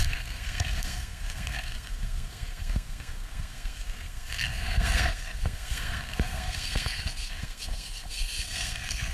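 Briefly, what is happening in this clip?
Low rumble of wind and handling on a body-worn action camera's microphone, with rustling of gloves, jacket and snow in several bursts as a caught perch is handled.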